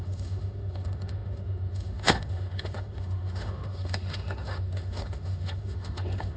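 Hands handling a cardboard earphone box: light scraping and tapping as the sealed flap is opened and the inner box slid out of its sleeve, with one sharp click about two seconds in. A steady low hum runs underneath.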